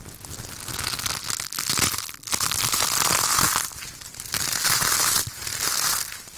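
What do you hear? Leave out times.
Crispy dried soap slices crumbled and crushed between the fingers: dense, irregular crackling and crunching that comes in handfuls.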